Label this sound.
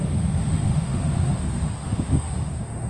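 jet engine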